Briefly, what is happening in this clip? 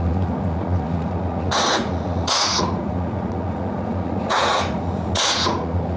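A 5/2 plunger spring air valve is pressed and released, each shift venting a short hiss of compressed air through its exhaust silencers as the double-acting air ram strokes.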